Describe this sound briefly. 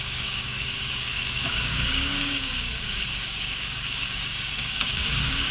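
Diesel engine of a front loader working, heard from inside the cab, its pitch rising and falling again and again as the bale grab lifts and carries a wrapped hay bale.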